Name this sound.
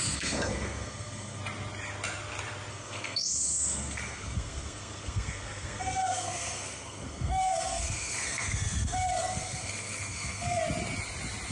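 hoot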